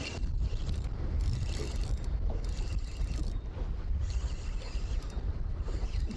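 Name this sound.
fishing reel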